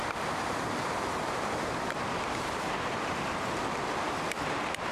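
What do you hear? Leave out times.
Steady, loud rush of air across the camera microphone from the paraglider's flight through the air.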